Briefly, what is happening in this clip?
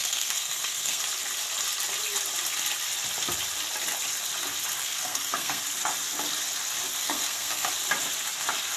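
Potato, drumstick and brinjal pieces frying in sesame oil in a nonstick kadai, with a steady sizzle.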